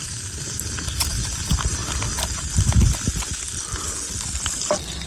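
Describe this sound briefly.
A sizzling, frying-type hiss.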